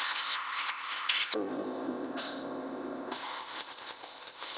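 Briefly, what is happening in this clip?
Wire brush scrubbing aluminum MIG weld beads in quick back-and-forth strokes, a fast, uneven scratching.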